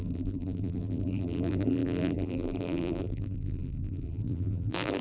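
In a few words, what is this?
car engine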